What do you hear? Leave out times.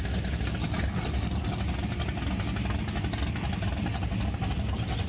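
Car engines running, a loud, steady low rumble.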